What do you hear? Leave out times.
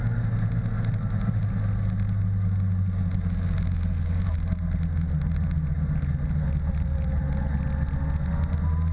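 Motorcycle engine running on the move, picked up by a camera mounted on the bike.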